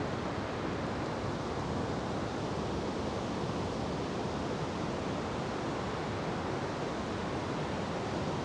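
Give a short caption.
A creek's water rushing steadily, an even hiss without breaks.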